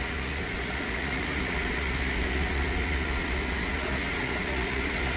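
Double-drum road roller running as it rolls over a dirt road bed: a loud, steady engine sound, heavy in the low end.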